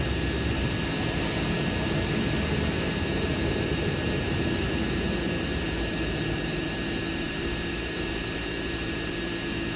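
Camera drone's rotors running steadily in flight: a constant hum with a high whine over a hiss.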